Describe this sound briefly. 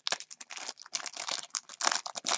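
A foil trading-card pack wrapper being torn open and crinkled in gloved hands.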